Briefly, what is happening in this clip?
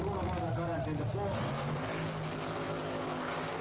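Drag racing car engines running loud near the starting line, the revs rising and falling several times.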